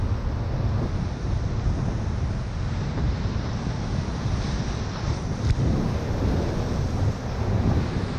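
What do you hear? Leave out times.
Whitewater rapids rushing loud and steady around a small inflatable cataraft as it runs down through them, with wind noise on the microphone.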